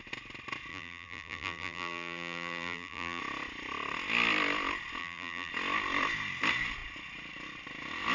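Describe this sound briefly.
KTM dirt bike engine being ridden round a motocross track, revving up and down through the bumps and jumps, with clatter from the bike.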